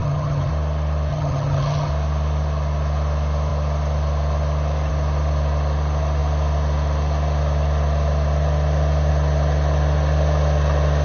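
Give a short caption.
Engine of a Shaktiman Protector 600 self-propelled boom sprayer running steadily as it drives along the crop rows spraying, growing louder as it comes closer.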